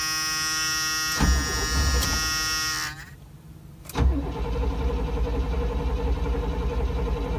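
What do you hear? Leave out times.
The 1976 Cadillac Fleetwood Brougham's 500 cubic-inch V8 being cranked by its starter on a cold morning: a steady buzzing tone with two short low thumps.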